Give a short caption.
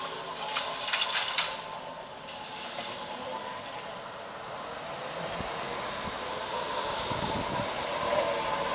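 New Flyer electric trolleybus passing by.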